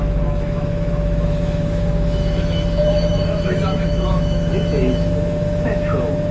interior train underground metro subway enters station, bridge, cutting, tunnel
moving, above-ground, overground, subway, tunnel, travel, railway-bridge, rail-bridge, travelling, metro, cutting, light-rail, train, tube, station, interior, field-recording, underground